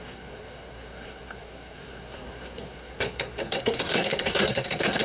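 3D-printed plastic grasshopper escapement of a Harrison-style clock running on its maintaining spring, its pallets clicking against the escape wheel teeth. Quiet at first, then about three seconds in a fast run of sharp clicks, several a second, starts and keeps going.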